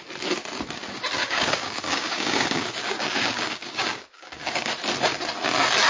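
Long latex twisting balloons rubbing and crinkling against each other as hands twist and wrap them into a bear-ear twist, with a short pause about four seconds in.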